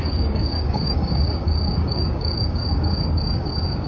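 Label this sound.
cricket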